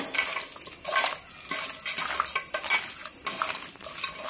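Raw mutton being mixed by hand with spice paste in an aluminium pressure cooker pot: irregular wet squelching with a few sharper clicks and knocks against the pot. The loudest come right at the start, about a second in, and just before three seconds.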